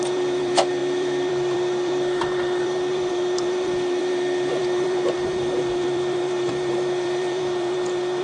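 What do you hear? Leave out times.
Steady mechanical hum of a running K40 CO2 laser cutter setup, with a few faint clicks of parts being handled.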